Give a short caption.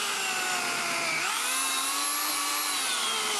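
Makita UC4020A electric chainsaw cutting through a log. Its motor whine sags in pitch each time the chain bites under load and rises again, over and over.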